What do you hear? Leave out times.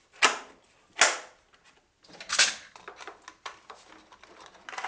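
Plastic cable trunking covers being pressed and snapped onto their channels: irregular sharp clicks and short scraping rustles, a handful of them much louder than the rest.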